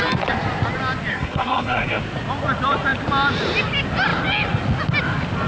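Several distant voices shouting and calling out, overlapping, with a couple of dull thumps.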